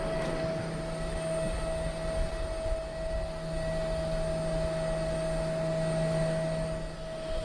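Jet engines of a parked business jet running at idle: a steady whine with a low rumble underneath.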